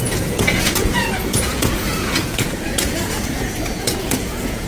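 Heavy curved chopper hacking into palmyra palm fruits: about eight sharp chops at an uneven pace, sometimes two in quick succession.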